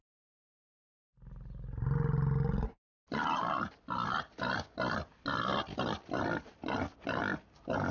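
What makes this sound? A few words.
bovine and boar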